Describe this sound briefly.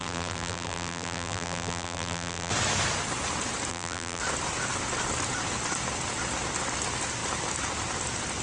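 Steady rain falling on pavement.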